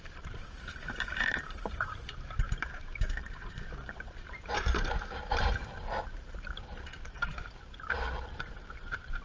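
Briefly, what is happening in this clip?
Muffled underwater sound of scuba diving: a diver's regulator breathing, with several bursts of exhaled bubbles and scattered small knocks of gear.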